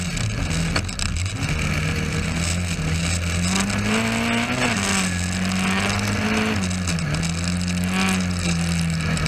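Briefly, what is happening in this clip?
Small race car's engine heard from inside its caged cabin.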